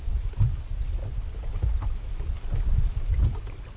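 Wind buffeting the camera microphone: a loud, uneven low rumble that swells and dips, with faint lapping of the rippled lake water.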